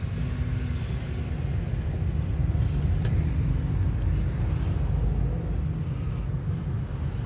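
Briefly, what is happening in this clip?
Steady low rumble of a car driving in town, heard from inside the cabin: road and engine noise.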